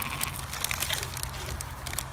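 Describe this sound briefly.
Sheep bleating faintly a few times.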